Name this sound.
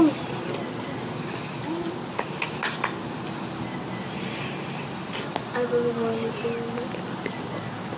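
dog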